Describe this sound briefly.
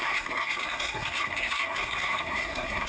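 Rally car's engine running at speed, heard from inside the cabin, with steady road and wind noise and no letup.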